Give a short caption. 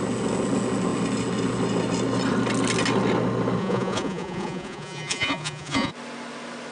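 Stick (arc) welding on steel: the arc crackles and sputters, over a steady hum early on, in several separate takes.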